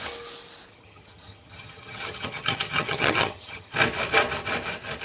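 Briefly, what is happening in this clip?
A chisel paring a wooden piece in a vise with light, repeated scraping strokes.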